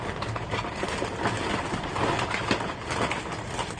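Thin plastic wrapping of a blind-bag toy crinkling in hands as it is handled and opened: a steady stream of small irregular crackles.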